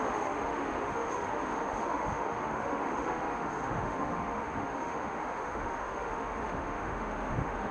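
Steady rushing wind and road noise from riding a bicycle, picked up by a camera worn by the rider. Faint short high chirps come through now and then.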